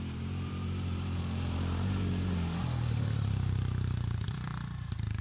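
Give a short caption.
Quad bike (ATV) engine running as the machine rides laps across a grassy field, its pitch and loudness swelling and falling repeatedly as it speeds up, slows and turns.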